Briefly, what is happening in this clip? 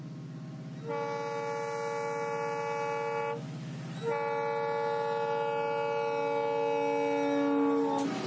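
Indian Railways WDP-4D diesel locomotive approaching with a steady low engine drone, getting louder, and sounding its air horn.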